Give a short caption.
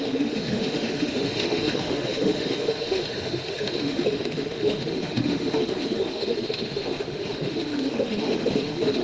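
Continuous underwater bubbling from air streaming out of a diving helmet, a steady rush of water with dense small crackles and no breaks.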